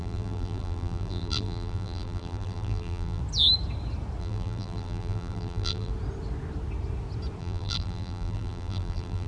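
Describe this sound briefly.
Male red-winged blackbird calling.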